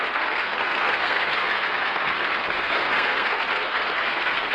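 Studio audience applauding steadily, heard on an old 1953 radio broadcast recording with the treble cut off.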